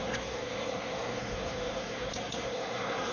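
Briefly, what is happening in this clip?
Push button and 12-volt relays clicking as the button is pressed and released to latch the circuit on and off. The clicks come as eight sharp pairs.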